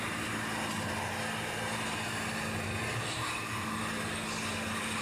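Steady engine drone with a low hum, from the sound track of rescue footage played through room loudspeakers.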